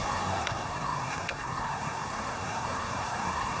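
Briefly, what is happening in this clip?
Insects calling in a steady, high-pitched drone over a low outdoor rumble.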